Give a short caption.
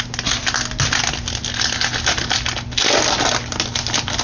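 Foil wrapper of a Panini Crusade basketball card pack being torn open and crinkled by hand.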